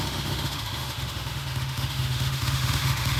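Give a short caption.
A 1966 Triumph motorcycle's parallel-twin engine running as the bike rides up, growing steadily louder as it approaches.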